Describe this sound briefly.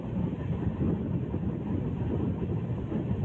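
Express passenger coach running at speed, heard from its open window: a steady rumble of wheels on rails with rushing air.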